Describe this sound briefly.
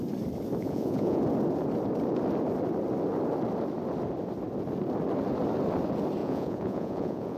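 Steady wind noise buffeting a phone's microphone as the skier carrying it glides downhill.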